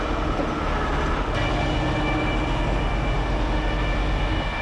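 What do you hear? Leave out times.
Heavy diesel engines of rotator tow trucks running steadily, with a low rumble and a steady drone, and a few sharp metallic clinks.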